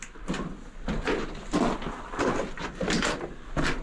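Footsteps crunching on the rocky, gritty floor of a mine drift, a steady walking pace of about six steps in four seconds, with a slight echo off the rock walls.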